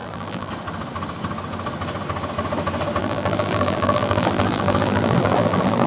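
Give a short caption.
Miniature steam locomotive running, its rapid exhaust beats and steam hiss growing steadily louder, with a steady whine underneath.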